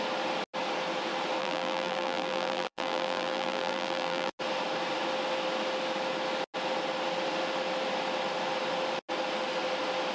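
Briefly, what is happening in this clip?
TIG welding.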